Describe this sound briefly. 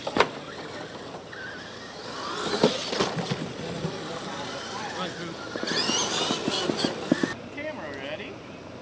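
Electric radio-control monster trucks racing on a dirt track: high motor and gear whine that rises and falls with the throttle, with a few sharp knocks as they land off jumps.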